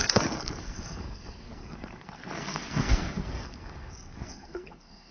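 A small northern pike splashing at the surface as it is reeled in beside a canoe. There are two bursts of splashing, one at the start and one about three seconds in, over wind rumbling on the microphone.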